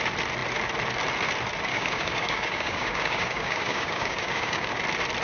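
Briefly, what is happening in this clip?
Heavy rain pattering steadily on a car's windshield and roof, heard inside the cabin over the car's engine and road noise.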